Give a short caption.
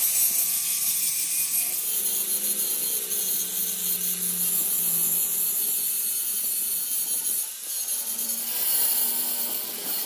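Electric angle grinder grinding a broken metal gear held in a vise: a steady, high rasp of the disc on the metal over the motor's lower hum, with a few brief dips where the disc eases off the work.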